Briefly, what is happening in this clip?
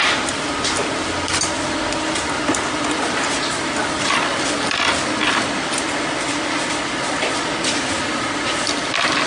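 Metal grooming tools clinking: a few sharp clinks.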